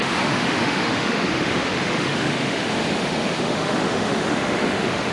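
Sea surf washing on the beach: a steady rush of waves with no let-up.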